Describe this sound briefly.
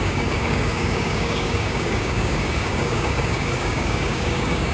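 Hydraulic excavator's diesel engine running steadily under load as the boom swings the bucket down into a trench, a continuous low rumble.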